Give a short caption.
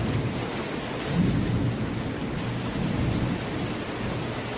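Heavy rain falling steadily.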